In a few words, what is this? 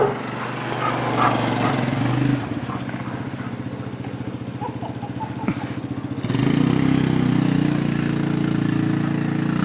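dog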